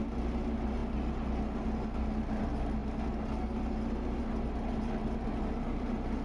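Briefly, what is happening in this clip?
Belarus tractor's diesel engine running while the tractor drives along a road, heard from the driver's seat in the cab.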